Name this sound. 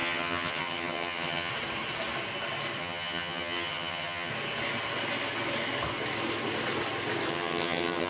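stand mixer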